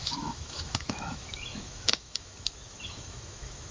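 Young black bear moving over dry forest-floor litter: a few sharp snaps and crackles, the loudest about two seconds in, over a steady low rumble, with a few faint bird chirps.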